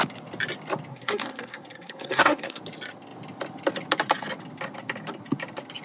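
Irregular clicks and light taps of plastic toys being handled and moved about on a hard shelf, with a few sharper knocks.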